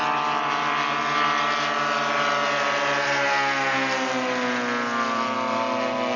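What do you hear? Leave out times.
Radio-controlled scale model warbirds flying, their engines and propellers droning and sliding up and down in pitch as they throttle and pass by. For much of the time two aircraft are heard at once.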